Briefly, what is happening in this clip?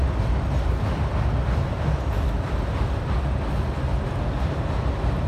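Freight train rolling by at close range: a loud, steady rumble of wheels on rail.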